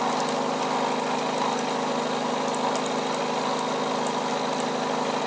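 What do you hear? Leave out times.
Milling machine running a face-mill cutter through a steel block: a steady mechanical hum from the machine's drive with the even hiss and chatter of the cutter taking metal off.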